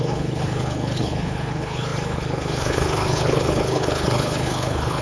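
Single-cylinder Briggs & Stratton petrol engine of a Stiga Park 520 P ride-on mower running steadily, a little louder about two and a half seconds in.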